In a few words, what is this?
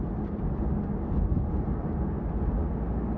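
car interior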